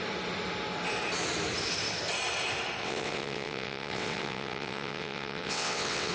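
Steady mechanical din of factory workshop machinery with a low hum, broken by several brief, louder rushing sounds about one and a half, two and a half and five and a half seconds in.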